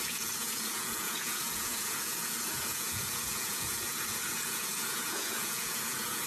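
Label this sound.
water tap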